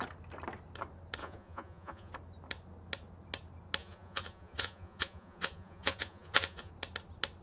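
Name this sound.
tapping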